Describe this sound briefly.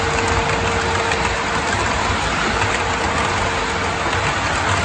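HO-scale model freight train running on the layout: a steady rattle of the container wagons' wheels over the model track.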